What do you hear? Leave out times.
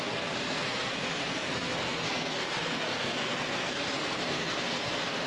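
Steady, even rush of a shallow, rocky river with water spilling over a low concrete weir.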